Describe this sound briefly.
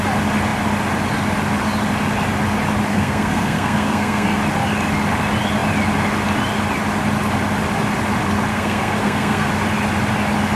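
Steady low hum over a constant haze of outdoor background noise, with a few faint ticks.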